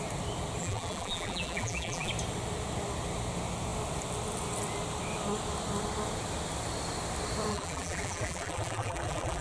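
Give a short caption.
A flying insect buzzing steadily.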